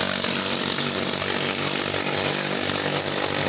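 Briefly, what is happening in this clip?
Small 6.5–8.5 HP single-cylinder racing boat engines running flat out as longtail boats race past, a steady high-revving buzz that fades slightly as they speed away.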